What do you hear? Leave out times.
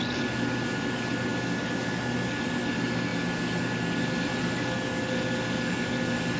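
Electric car polisher with a foam pad running steadily on black car paint, polishing with a finer compound to take out pad marks: a constant high motor whine over a low hum.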